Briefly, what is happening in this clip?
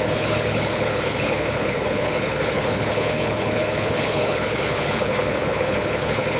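Large band sawmill running steadily with its blade cutting through a trembesi (rain tree) log, a continuous machine drone with a high tone that wavers slightly in pitch.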